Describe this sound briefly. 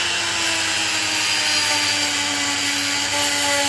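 Electric drill spinning a small wire wheel against rusty steel gun parts: a steady whine over a harsh scratchy hiss.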